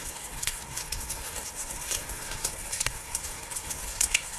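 Kitchen tap running in a steady stream into a sink, with many small wet clicks and splashes throughout.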